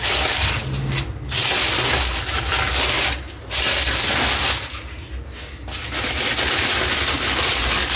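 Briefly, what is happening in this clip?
Soft strokes of a rolling pin over plastic film.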